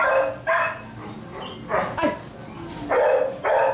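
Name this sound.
puppy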